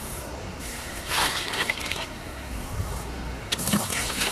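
Liquid trickling into a plastic bucket in two short spells, about a second in and again near the end, as concrete bonding adhesive is diluted with water.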